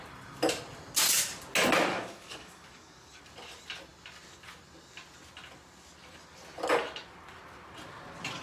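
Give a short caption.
Chicken wire being cut and worked by hand, with scattered sharp clicks and rattles.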